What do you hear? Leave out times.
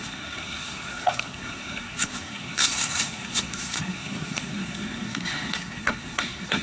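A knife cutting and scraping green bamboo: scattered cuts and knocks.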